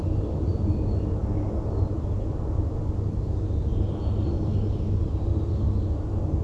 Solnechnaya Ulitsa, Novoaleksandrovo, Moskovskaya oblast, Russia - Birds and planes near Klyazma river
Recorded at Health complex Klyazma during days of the iУчитель contest.
28 April, 06:20